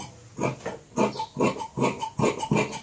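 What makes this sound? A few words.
scissors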